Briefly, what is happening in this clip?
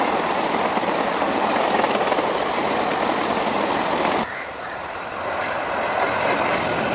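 Indian Railways passenger coaches passing at speed on the nearby track: a loud, steady rumble of wheels on rail with some clatter and squeal.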